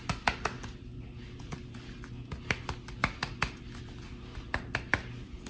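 Plastic cards clicking and tapping against each other as a handful is handled and slid into a Saffiano leather card holder. Sharp clicks come in three clusters: at the start, around two and a half seconds in, and about four and a half seconds in.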